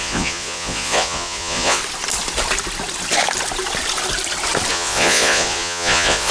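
Footsteps on the loose flat stones of a rocky creek bed: irregular sharp clacks and scuffs, loudest a little past halfway, over a steady trickle of water.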